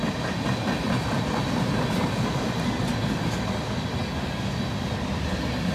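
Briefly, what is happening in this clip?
Freight train cars passing close by at speed: steady clatter of steel wheels on the rails, with several thin, high, steady tones ringing over it.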